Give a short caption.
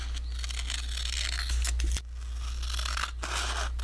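Scissors cutting and scraping along paper, with many small snips and clicks. Later, sparser sounds of paper sheets being handled, rubbed and set down. A steady low hum runs underneath.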